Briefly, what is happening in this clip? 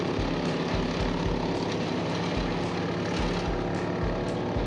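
Brush wood chipper's engine running steadily as branches are fed into it.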